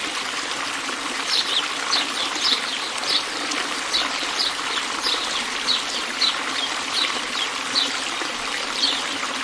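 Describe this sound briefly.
Stream running steadily over small rocky cascades.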